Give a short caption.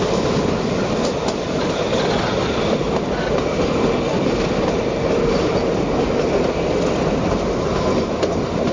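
Narrow-gauge toy train coaches running along the track, heard from an open doorway of a moving coach: a loud, steady rumble of wheels on rail with rushing air.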